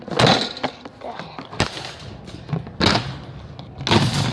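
Several sharp knocks and rattles, about four at irregular intervals, as a phone is handled in the child seat of a metal shopping cart and its plastic seat flap and seatbelt are fiddled with.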